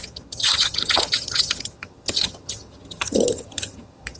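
Clear plastic of a homemade fidget toy crinkling and crackling as fingers squeeze and pinch it, in several short bursts.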